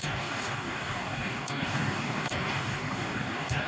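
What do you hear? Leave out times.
Computer mouse clicking.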